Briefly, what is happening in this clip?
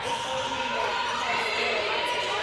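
Basketball play in a large, echoing hall.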